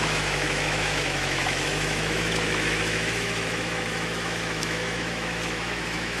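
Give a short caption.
Jeep Wrangler YJ's engine running at a steady pace while driving, under a constant hiss; the sound slowly fades as the Jeep moves off.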